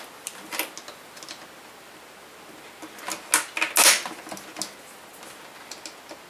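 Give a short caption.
Irregular clicks, taps and light rattles from hands and a small screwdriver working on a laptop's plastic case and hinge area during disassembly, coming in uneven clusters with a few louder knocks.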